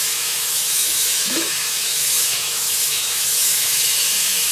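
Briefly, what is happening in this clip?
Dyson Airwrap hair styler with its smoothing brush switched on at high heat and high fan speed.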